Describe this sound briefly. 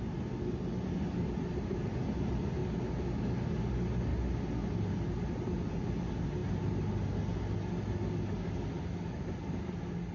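Parramatta Light Rail tram passing by.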